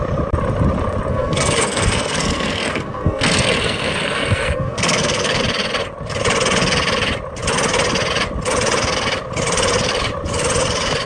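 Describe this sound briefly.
Wood lathe running with a steady hum while a hand-held turning tool cuts into a spinning wood blank, making a rasping scrape as shavings come off.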